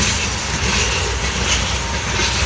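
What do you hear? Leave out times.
Norfolk Southern freight train's boxcars and coal hoppers rolling past, a steady low rumble with the clickety-clack of wheels over the rail joints.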